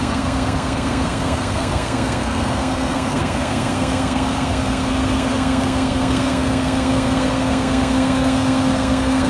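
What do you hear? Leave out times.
Claas Lexion 750 combine harvester running steadily as it cuts a standing cereal crop, a loud, even hum with a constant low tone.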